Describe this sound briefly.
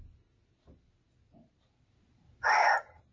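Lightsaber hilt's LGT sound board playing short voice clips through its small built-in speaker as the sound fonts are cycled.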